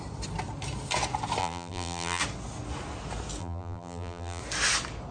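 Plastic toy parts and paper instruction sheets being rummaged through and handled: scattered soft clicks of plastic pieces, with a few short rustling scrapes.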